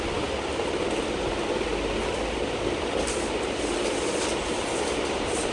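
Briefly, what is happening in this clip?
A steady, even rushing background noise with no speech.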